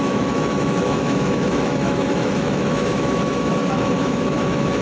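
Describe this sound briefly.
Steady drone of a ship's engines and machinery heard on the open deck, with a faint steady whine over the noise.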